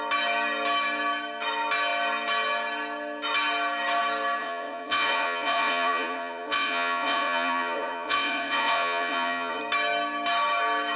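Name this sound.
church bell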